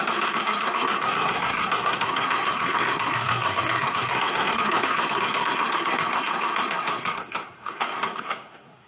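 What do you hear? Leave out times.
Hand-cranked Essex miniature toy sewing machine stitching a single-thread chain stitch through fabric: a rapid, even clatter of needle-bar strokes.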